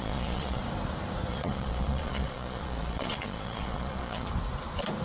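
A few sharp clicks and taps of small plastic and metal latch parts as a tool works a plastic clip onto a tailgate latch rod. The clicks come singly about one and a half and three seconds in, then two or three close together near the end, over a steady low rumble.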